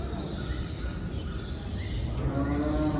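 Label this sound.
animal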